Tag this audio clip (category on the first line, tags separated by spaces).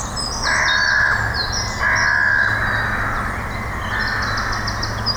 Soundscapes > Nature
natural-soundscape field-recording nature soundscape phenological-recording alice-holt-forest raspberry-pi meadow